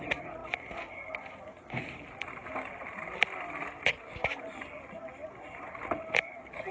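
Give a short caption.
Phone being handled close to its microphone: a series of knocks and rubbing clicks.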